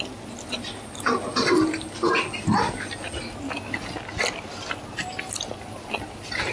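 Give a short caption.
Close-up eating sounds: chewing, with fried papad being crushed by hand and mixed into rice on a metal plate.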